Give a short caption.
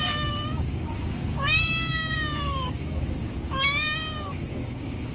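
Hungry stray domestic cat meowing for food.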